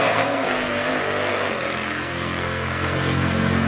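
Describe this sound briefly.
A drag racing car's engine running loudly at the starting line.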